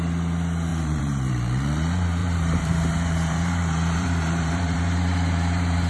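Engine of an Altec tracked aerial lift running steadily as the machine crawls on its tracks. About a second in, its pitch dips and comes back up once.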